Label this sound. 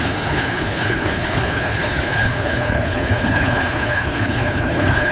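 jet engine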